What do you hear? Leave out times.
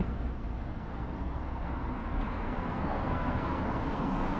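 Street traffic noise.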